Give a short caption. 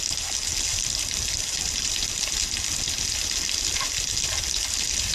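Underwater crackling of a snapping shrimp chorus: a steady sizzling hiss of countless tiny clicks, heard with the camera underwater.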